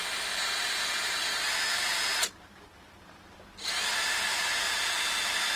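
Cordless drill running steadily as it drills out the stripped muffler bolt threads in a Husqvarna 365 chainsaw. It stops about two seconds in and starts again about a second and a half later.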